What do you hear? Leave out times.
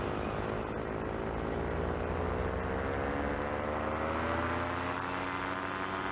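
A paramotor trike's two-stroke Vittorazi Moster engine and propeller running in flight.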